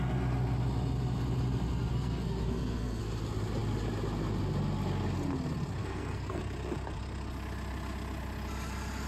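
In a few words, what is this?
tractor engine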